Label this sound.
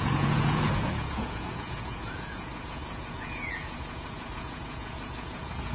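dump truck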